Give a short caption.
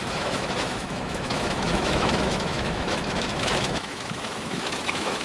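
Heavy thunderstorm rain drumming steadily on a car's roof and windshield, heard from inside the car.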